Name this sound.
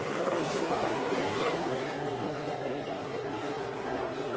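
race car engine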